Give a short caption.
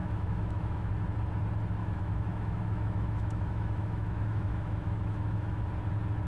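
Steady low droning hum of background noise, with a few faint clicks from typing on a keyboard.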